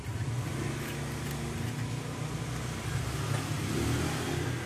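A steady low mechanical hum with a hiss over it, swelling slightly about four seconds in and easing near the end.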